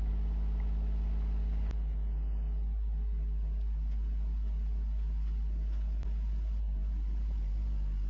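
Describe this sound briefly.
Exhaust of a 2007 Ford Freestar's V6 running steadily at a held fast idle of about 2000 RPM, heard at the tailpipe, while Sea Foam top engine cleaner is drawn in through the throttle body to clear carbon deposits.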